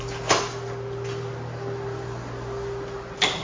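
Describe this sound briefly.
Window blinds and a door being handled indoors: a rattling clatter of knocks early on.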